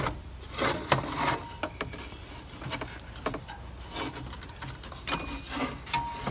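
Engine cooling fan and fan clutch assembly being twisted and worked out of the engine bay: the fan blades scrape and bump against the surrounding parts in short, scattered rubs and light knocks.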